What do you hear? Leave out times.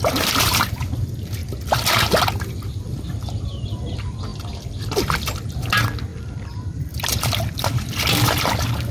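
Irregular splashing and sloshing in shallow muddy water as hands dig in the mud and grab struggling fish, in short bursts with quieter stretches between.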